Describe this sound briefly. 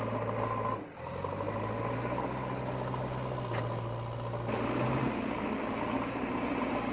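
Small electric motor and plastic gearbox of a wired remote-control toy backhoe loader running with a steady whirring hum. The pitch sags and shifts as it drives, and it cuts out briefly a few times.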